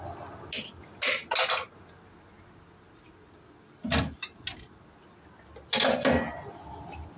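Sharp clicks and snaps from wire strippers working the end of a 12-gauge black copper wire at an open breaker panel, stripping its insulation. They come in a few short clusters, the loudest about two-thirds through.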